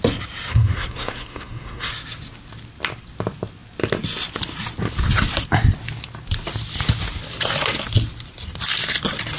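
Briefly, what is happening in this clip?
Adhesive warning sticker peeled off a chrome lighter case.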